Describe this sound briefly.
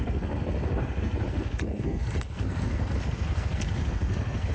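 Steady low rumble of a car, heard from inside it.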